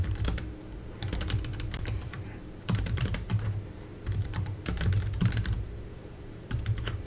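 Typing on a computer keyboard: faint clicking keystrokes in several short bursts with brief pauses between them.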